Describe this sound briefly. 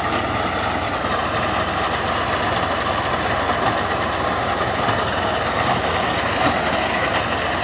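Tractor diesel engine running steadily under load, together with the mounted reaper's cutter bar working through standing paddy (rice).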